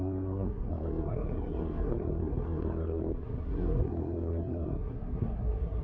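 Motorcycle engine running steadily under throttle while riding, breaking off briefly twice. About five seconds in the engine note drops away and leaves road and wind rumble.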